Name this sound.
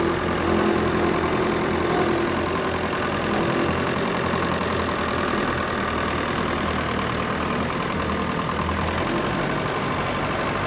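tractor engine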